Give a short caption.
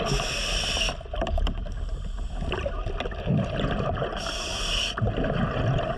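Scuba diver breathing underwater through a regulator.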